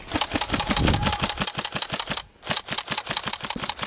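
Airsoft electric rifle firing on full auto: two long bursts of rapid, even shots at roughly ten a second, with a brief pause about two seconds in.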